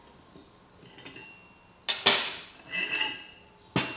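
Metal clutch parts clanking and ringing: two sharp clinks about two seconds in, a rattling clatter a second later, and a sharp knock right at the end. These come from the Can-Am Maverick X3 primary clutch being handled and set onto a steel holding fixture on the bench.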